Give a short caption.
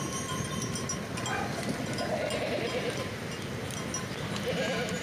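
Sheep bleating faintly, several wavering calls.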